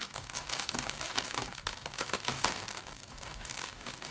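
Plastic wrapping crinkling as hands unwind and handle a plastic-wrapped roll of diamond-painting supplies: a run of irregular sharp crackles.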